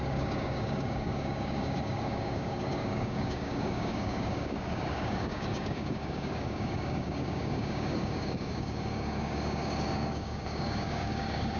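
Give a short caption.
Auto-rickshaw's small engine running steadily under way, heard from inside the open-sided cab along with road and wind noise.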